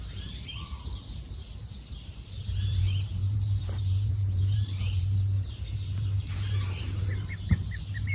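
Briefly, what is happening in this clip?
Ducklings peeping: short runs of quick, high chirps that come and go.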